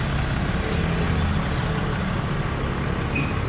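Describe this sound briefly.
Street ambience with a motor vehicle passing on the road.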